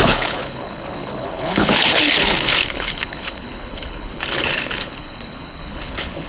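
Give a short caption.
Axial SCX10 III Jeep CJ-7 RC rock crawler picking its way over boulders and loose stones, with small clinks and clatter from its tyres and body.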